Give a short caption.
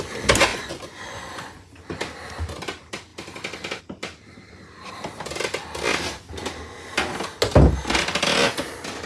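Footsteps and knocks as someone walks down a short flight of steps inside an RV.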